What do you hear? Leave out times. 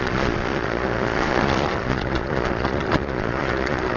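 Steady wind rush on a bicycle-mounted camera's microphone while riding along a paved road, with rolling road noise and a steady low hum underneath.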